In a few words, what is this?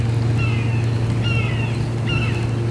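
trolling motor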